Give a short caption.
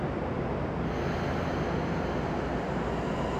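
Toei Mita Line 6500-series train pulling away, its Mitsubishi hybrid SiC VVVF inverter whining over the running noise. The whine holds one steady tone.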